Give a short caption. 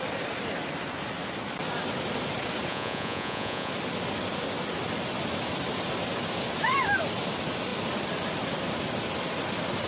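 Unchalli Falls in full monsoon flow: a loud, steady rush of falling water.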